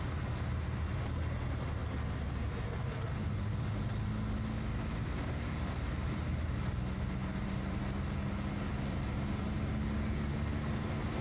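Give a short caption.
Steady engine and road noise inside a moving vehicle's cabin, the engine tone rising slowly a few times.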